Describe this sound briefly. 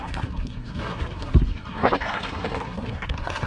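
Double-bladed kayak paddle strokes.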